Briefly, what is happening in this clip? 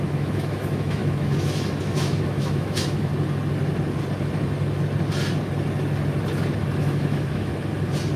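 Indesit IDC8T3 8 kg condenser tumble dryer running mid-cycle: a steady low hum with the drum turning, and a few short clicks and knocks scattered through.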